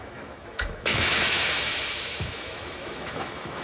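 A panelled wooden door slammed shut: a short click, then a loud bang about a second in that dies away slowly over the next second or so.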